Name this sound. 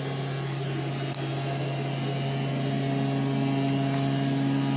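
motorcycle engine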